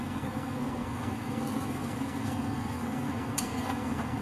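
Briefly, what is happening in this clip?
Steady machine hum in a kitchen, with a few sharp knocks of a utensil against a metal wok.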